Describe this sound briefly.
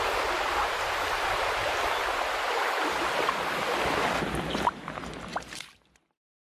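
Shallow river water rushing and gurgling right at a camera held at the surface.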